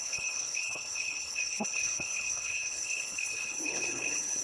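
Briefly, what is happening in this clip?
Tropical forest insects trilling, a steady pulsing high trill over a continuous higher whine.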